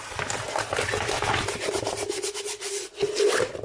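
Hands rubbing and rolling a diamond-painting canvas, a dense run of rustling and crackling from the canvas and its plastic cover film.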